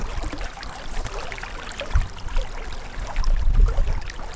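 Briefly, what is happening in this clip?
Fast river current rushing and splashing, with a heavy low rumble on the microphone running under it.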